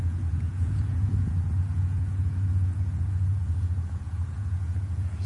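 A steady low rumbling hum, constant in level, with no separate events.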